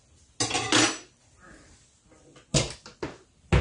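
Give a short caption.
Kitchen handling noises: a run of separate clunks and clatters as dishes are taken from a cabinet and bottles and jars are pulled from a refrigerator door shelf, with short quiet gaps between.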